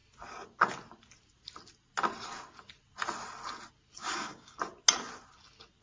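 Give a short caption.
Small anchovies being stirred into a thick, wet ground paste in a glass bowl with a steel spoon. Irregular squelching and scraping strokes, with a few sharp clinks of the spoon against the glass.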